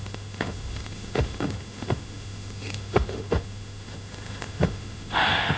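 Scattered soft footsteps and light knocks on a floor as two people walk to their places and sit down, with a short rustle, like robes settling, about five seconds in.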